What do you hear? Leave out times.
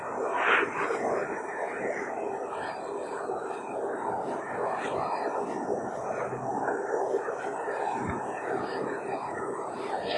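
Soft whispering and paper rustling from a group of listeners turning to the same page in their prayer texts.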